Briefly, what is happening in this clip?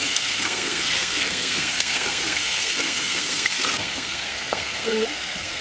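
Potato chunks sizzling as they fry in hot oil in a large metal kadai, with a spatula stirring and scraping against the pan.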